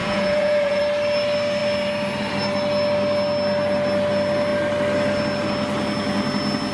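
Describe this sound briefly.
Wood lathe running steadily with a constant whine, and the rushing hiss of sandpaper held against the spinning ash bowl.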